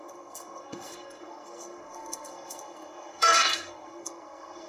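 A stainless-steel bowl clanks once against a steel thali about three and a half seconds in, ringing briefly, as the last of the flour is knocked out of it. Faint taps and a steady low hum lie beneath.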